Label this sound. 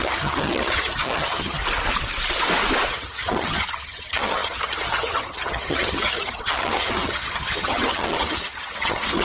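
water splashing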